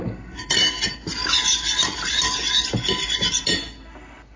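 Metal spoon stirring a liquid marinade in a dish, clinking and scraping against the sides, stopping a little before the four-second mark.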